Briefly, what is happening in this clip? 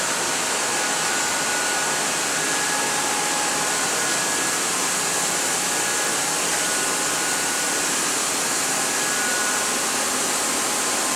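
Steady rushing noise with faint high whistling tones, even throughout, like air-handling or machinery running in a machine shop.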